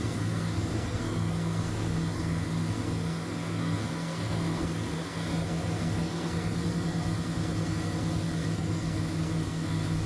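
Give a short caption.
A boat's engine running steadily under way: an even, loud drone with a constant hiss over it.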